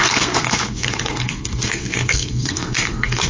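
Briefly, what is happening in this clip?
A hockey card pack's foil wrapper being torn open and crinkled by hand: a quick run of sharp crackles and rips.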